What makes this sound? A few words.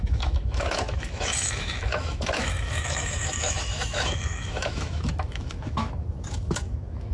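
engine parts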